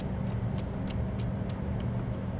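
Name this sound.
machinery hum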